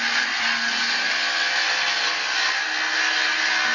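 Ryobi cordless circular saw cutting through a pine board, running at a steady pitch as the blade moves along the cut.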